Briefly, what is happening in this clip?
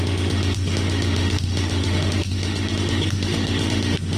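Husqvarna chainsaw dropping from full revs to a steady idle.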